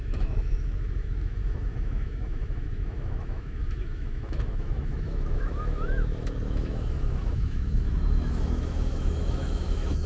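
City street ambience of traffic: a steady low rumble, with a brighter hiss building from about seven and a half seconds in as a vehicle passes close.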